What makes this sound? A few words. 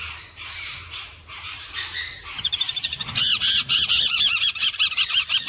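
parrot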